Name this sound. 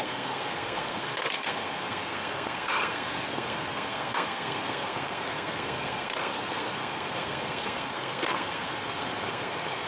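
camp table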